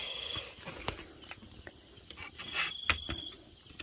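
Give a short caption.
Night insects calling.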